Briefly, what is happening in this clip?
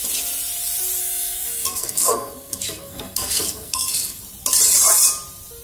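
Metal spatula scraping and stirring grated carrots around a metal karahi while they sizzle in melted butter, the moisture in the carrots cooking off.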